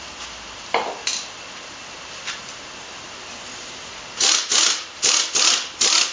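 Hand work on a mini motorbike's rear wheel and chain area: a short metallic scrape and a clink a little over half a second in, then near the end a run of about eight quick back-and-forth rubbing strokes, about three a second.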